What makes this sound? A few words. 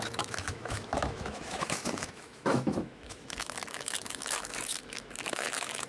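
foil wrapper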